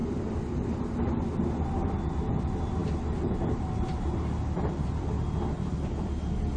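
Running noise of a moving passenger train heard from inside the carriage: a loud, steady rumble of wheels on rails, with a few faint clicks and a brief swell near the end.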